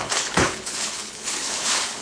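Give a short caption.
Bubble wrap and a plastic anti-static bag crinkling and rustling as a laptop is unwrapped by hand.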